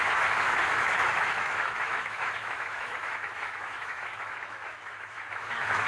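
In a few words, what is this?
applause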